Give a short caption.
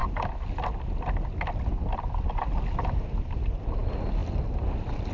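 Strong wind buffeting the microphone over a choppy sea, with a heavy low rumble.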